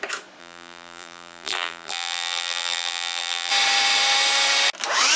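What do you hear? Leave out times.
Two sharp knocks.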